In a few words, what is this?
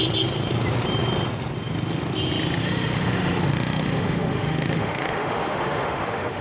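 motorbike traffic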